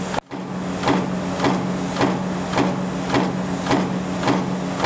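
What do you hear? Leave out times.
A 110-ton SINO mechanical stamping press running a progressive die at 100 strokes a minute.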